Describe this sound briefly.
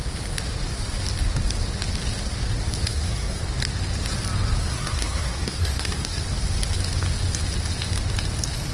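Bacon sizzling in a small titanium frying pan over a wood-fired gasifier stove, with scattered crackling pops from the burning wood and fat. A steady low wind rumble on the microphone runs under it.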